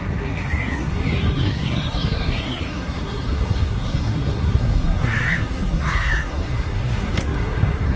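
Outdoor park ambience with a steady low rumble. Small birds chirp through the first few seconds, then two harsher bird calls come about five and six seconds in.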